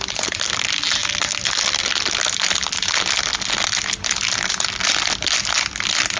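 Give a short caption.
Metallic foil blind-bag wrapper being crinkled and crumpled in the hands, a dense, continuous crackle.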